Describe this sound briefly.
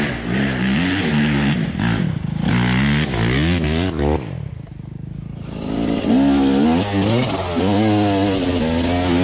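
Dirt bike engine revving up and down over and over with the throttle while riding, over a steady rush of noise.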